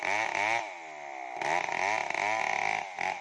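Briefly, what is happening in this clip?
Stihl 070 two-stroke chainsaw ripping lengthwise along the grain of a kenanga log on an Oregon crosscut chain, running hard under load.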